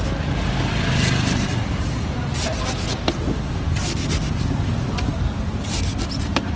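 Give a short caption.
Knife shaving and scraping the husk off a young green coconut in short, irregular strokes with sharp clicks, over a low steady rumble of street traffic.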